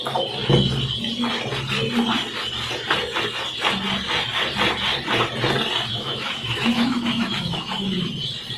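Hands scrubbing shampoo lather into a wet golden retriever's coat: quick, repeated wet rubbing strokes, about three to four a second.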